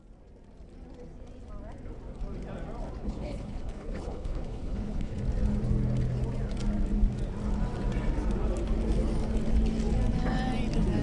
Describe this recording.
The seller screams:Ice cream! Ice creme! And two year old Franca askes for ice cream only an instant later, even though she does not speak nor understand spanish. Is she bored? asks my cousin. No, she just wants ice- cream.